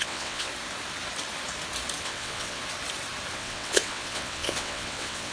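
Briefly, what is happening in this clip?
Sour fruit being eaten: scattered small clicks of biting and chewing.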